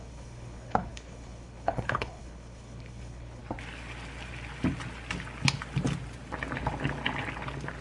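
A few sharp clicks of a wooden spoon against a glass measuring cup as a thick chili sauce is stirred; then, about three and a half seconds in, water bubbling at a boil in a frying pan, with knocks and splashes as thick bunmoja glass noodles are dropped in and stirred with chopsticks.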